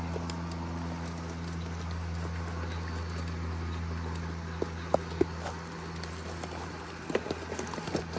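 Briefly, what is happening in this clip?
Axial SCX6 1/6-scale RC rock crawler's motor and drivetrain with a steady low hum as it crawls, with scattered clicks, knocks and scrapes of the tyres and chassis on rock.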